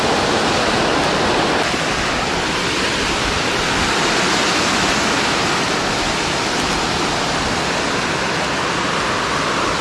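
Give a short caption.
Steady rush of water pouring over a dam spillway into the creek.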